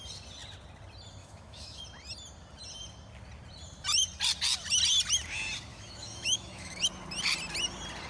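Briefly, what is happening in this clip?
A flock of rainbow lorikeets chattering with short, shrill screeches while feeding on the ground.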